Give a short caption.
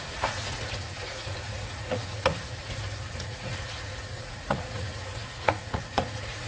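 Chicken curry sizzling in a nonstick frying pan as a wooden spoon stirs it, with sharp irregular taps of the spoon against the pan over a steady frying hiss.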